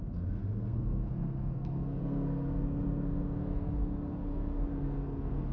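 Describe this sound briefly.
Inside a 2016 Honda Civic: engine and road rumble easing as the car slows, with the engine running steadily at low revs.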